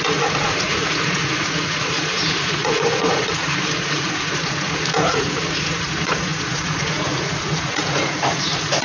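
Mutton koftas sizzling steadily as they shallow-fry in oil, frothy with the moisture the meat has released, in a nonstick pan. Scattered sharp clicks and taps of steel tongs come as the koftas are turned, clustered most thickly near the end.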